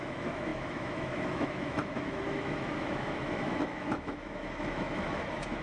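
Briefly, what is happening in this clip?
Keihan 600 series electric train running.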